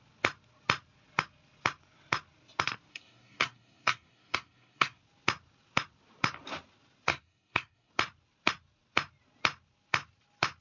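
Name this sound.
hammer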